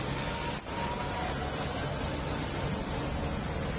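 Diesel tractor engines running as tractors drive past close by, over a steady rush of road and traffic noise.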